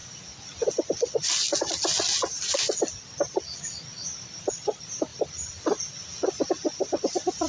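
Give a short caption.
Red junglefowl rooster clucking.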